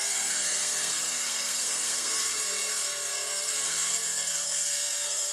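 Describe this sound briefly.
Electric circular saw on a homemade swing-blade sawmill, running steadily as it rips through a coconut palm log.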